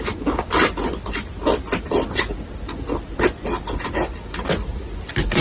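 Scissors trimming excess paper along the edge of a notebook cover: faint, repeated snips, about two or three a second.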